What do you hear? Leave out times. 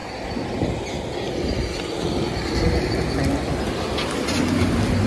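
Pickup truck engine running as the truck pulls up close, over outdoor road noise and wind on the microphone.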